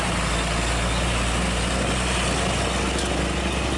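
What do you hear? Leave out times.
Hino car-carrier truck's diesel engine running as the loaded truck drives past.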